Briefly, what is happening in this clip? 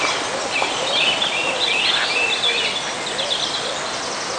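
Wild birds chirping and trilling over a faint outdoor background hiss.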